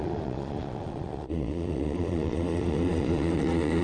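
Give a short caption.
Heavy diesel trucks and road trains passing at highway speed: a steady engine drone with tyre and road noise.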